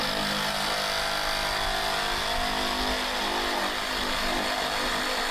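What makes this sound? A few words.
reciprocating saw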